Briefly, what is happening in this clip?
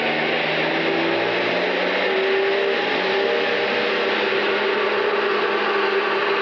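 Pulling tractor's engine run at full throttle hauling a weight sled.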